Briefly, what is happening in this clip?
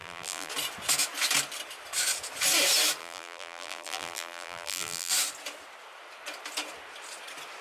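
A chimney brush scraped back and forth inside a section of metal stovepipe, sweeping out ash that an earlier burn has loosened.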